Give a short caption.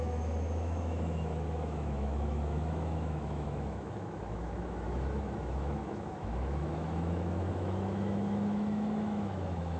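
Caterpillar 966H wheel loader's diesel engine revving up and down as it works.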